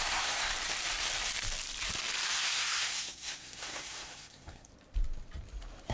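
Trading-card packaging being crinkled and crushed by hand, a dense crackling rustle for about three seconds that then dies away. This is followed by a couple of low knocks as a cardboard card box is handled on the table.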